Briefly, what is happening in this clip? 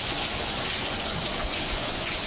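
Overhead rain shower head running: water pouring down in a steady, even patter with small splashes.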